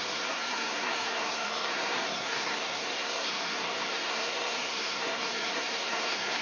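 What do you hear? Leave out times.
Turmeric crushing and grinding machinery running steadily: a loud, even rush of noise with a constant mechanical hum.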